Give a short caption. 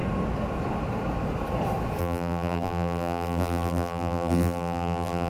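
Keihan electric train running, heard from inside the passenger car: a steady running noise.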